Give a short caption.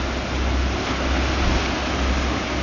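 Heavy sea swell surging and breaking against rocky sea cliffs, with wind buffeting the microphone as a low rumble.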